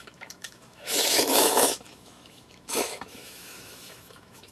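Jajangmyeon noodles slurped into the mouth about a second in, one noisy suck lasting just under a second, then a shorter slurp about three seconds in, followed by faint chewing.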